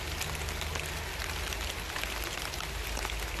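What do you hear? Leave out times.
Rain falling steadily, with many single drops ticking sharply close by.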